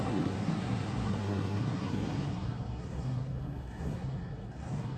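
Monster truck engine running, a steady low engine note under a wash of noise.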